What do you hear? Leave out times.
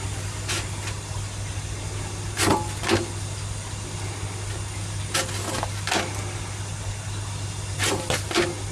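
Steady low hum of a high-output wok gas burner, with sparse sharp crackles, about eight in all, from a poppadom toasting on the grate over its flames.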